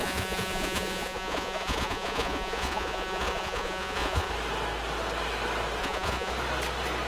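Steady cabin noise of a light propeller aircraft on final approach: engine and airflow running together, with a steady hum.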